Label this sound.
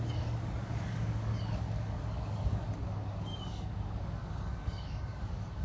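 RC car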